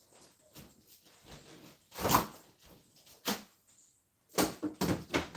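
A refrigerator door being opened, then a string of knocks and clunks as containers are moved about on the fridge shelves; the loudest knock comes about two seconds in.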